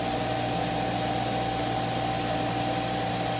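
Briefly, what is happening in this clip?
A CNC router running with its spindle and dust extraction on: a steady machine drone with a constant high whine over a low hum.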